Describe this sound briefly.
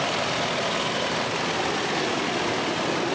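A Toyota Tacoma's 4.0-litre V6 idling steadily.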